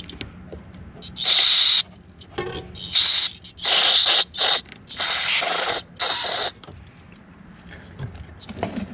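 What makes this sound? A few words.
spray can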